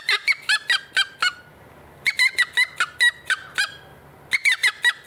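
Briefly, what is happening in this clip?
Chukar locator call blown on the small end of a Dominator mouth game call.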